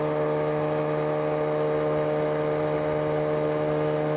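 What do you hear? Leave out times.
Motorboat engine running steadily under way, a steady droning note.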